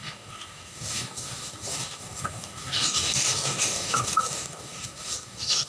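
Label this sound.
animal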